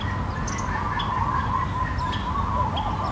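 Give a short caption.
Birds chirping and chattering continuously over a low steady hum.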